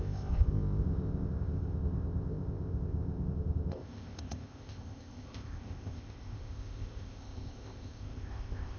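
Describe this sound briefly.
Several short clips of live sound cut together: street bustle with voices.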